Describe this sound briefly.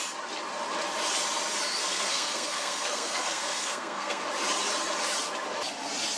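Belt-driven grinding wheels running with steel scissor blades pressed against them: a steady machine hum under a grinding hiss that swells and fades as each blade is worked against the wheel.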